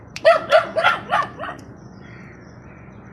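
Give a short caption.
Dog barking in short runs of several sharp barks.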